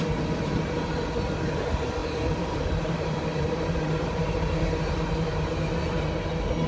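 Freight train of open-top hopper cars rolling past at close range: a steady, continuous noise of steel wheels on the rail, with a few steady tones running through it.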